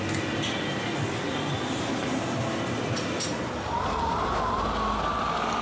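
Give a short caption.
Workshop background noise with a few light clicks.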